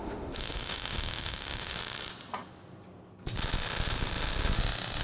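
MIG welder's arc crackling steadily as it lays a weld on a steel angle-iron frame, in two runs: the first starts about half a second in and lasts nearly two seconds, the second starts about a second after it stops.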